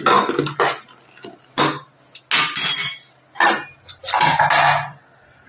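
A metal spoon stirring liquid in an aluminium pressure cooker and clinking and scraping against its side, in about five short separate bouts with quiet gaps between them.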